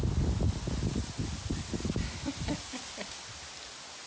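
Wind buffeting the phone's microphone: an irregular, gusty low rumble that is strong at first and dies away about three seconds in.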